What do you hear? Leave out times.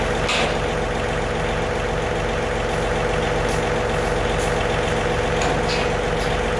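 John Deere tractor engine running steadily.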